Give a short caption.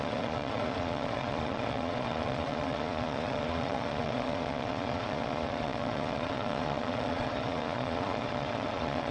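A vehicle engine idling steadily, an even hum with a constant pitch.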